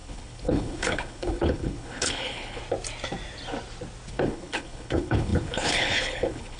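Single-stage reloading press and Hornady bullet seating die being adjusted and worked by hand to set bullet seating depth: a string of irregular metallic clicks and knocks with soft rustling between them.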